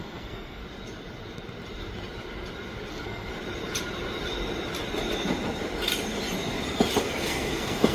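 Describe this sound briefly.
R211T subway train passing at speed on express track.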